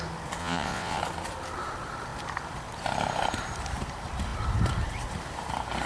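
Horse's hoofbeats on a gravel arena as it trots and then walks up close, with a brief low thump about four and a half seconds in.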